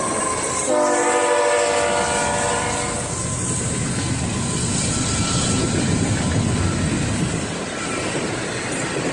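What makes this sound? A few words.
freight train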